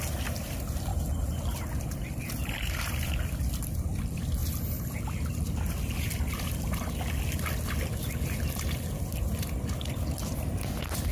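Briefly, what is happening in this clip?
Shallow river water splashing and sloshing as a fisherman wades at the water's edge and hauls a fine-mesh set net up out of the water, over a steady low rumble.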